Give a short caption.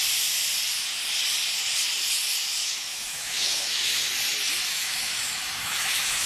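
Andrew Barclay 0-4-0 saddle tank steam locomotive moving off with its cylinder drain cocks open.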